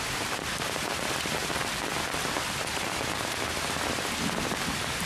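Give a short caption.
Heavy rain falling steadily on forest leaves and branches, a dense, even patter of drops.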